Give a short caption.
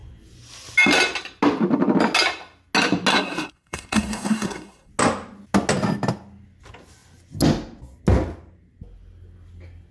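Dishes knocking and clattering in a kitchen sink.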